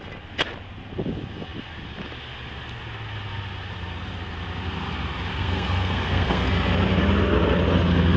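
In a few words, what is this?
snowmobile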